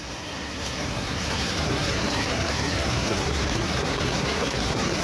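Heavy rain falling on an open umbrella overhead, a steady hiss with scattered sharp drop ticks, growing louder over the first couple of seconds and then holding steady.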